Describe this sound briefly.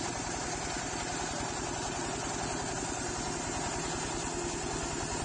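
Stationary engine of a portable circular sawmill running steadily, driving the saw blade as it rips a teak log into planks.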